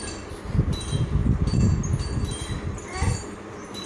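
High, tinkling chime notes from a children's toy, sounding again and again in short runs, with low thumps of toys being handled on the floor.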